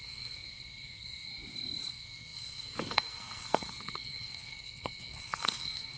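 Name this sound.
cricket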